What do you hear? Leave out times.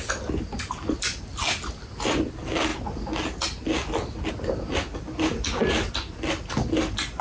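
Close-miked chewing and crunching of rice with raw salad, onion and cucumber slices, eaten by hand: a steady run of irregular crunches and wet mouth sounds.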